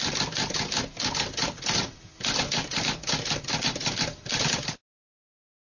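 Typewriter typing: a rapid run of keystrokes with a short break about halfway, stopping about a second before the end.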